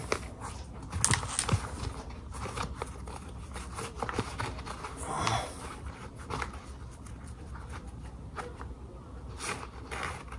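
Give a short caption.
Laces of Burberry Arthur sneakers being pulled tight and tied by hand: faint rustling and scraping of the laces through the eyelets, with scattered small clicks.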